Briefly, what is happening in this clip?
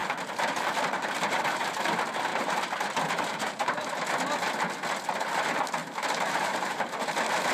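Heavy hail pelting down: a dense, continuous clatter of countless hailstones striking, heard from inside a car.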